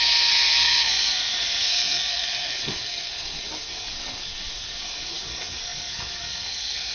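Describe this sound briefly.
Small electric motors and rotors of a toy remote-control helicopter whining.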